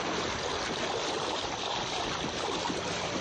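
Sea water rushing and sloshing against the side of a small boat, a steady noisy wash with a short louder moment about one and a half seconds in.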